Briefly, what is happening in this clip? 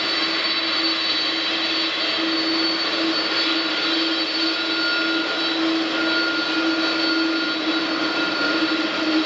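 Boeing 747-400 jet engines running at low taxi power as the airliner rolls past close by: a steady rushing noise with several held whining tones, with no rise in power.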